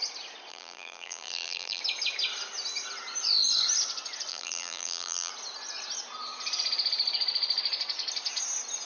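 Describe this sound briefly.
Songbirds chirping and trilling, one rapid trill after another, over a faint steady hiss.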